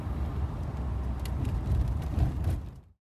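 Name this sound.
pickup truck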